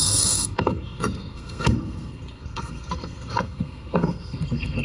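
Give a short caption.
Rusty iron fittings and screws being worked off an old wooden grain-scale beam by hand: scattered knocks, clicks and scrapes of metal on wood, in two busy spells.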